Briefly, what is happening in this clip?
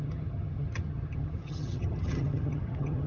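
Road noise inside a car moving at highway speed: a steady low rumble.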